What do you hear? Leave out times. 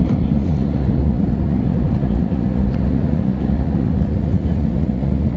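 Steady low noise of an airliner's engines and rushing air, heard from inside the passenger cabin.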